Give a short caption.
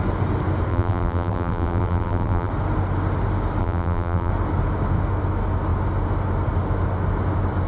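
Steady drone of a moving road vehicle at cruising speed: engine hum and tyre and road noise, with a strong low hum that holds level throughout.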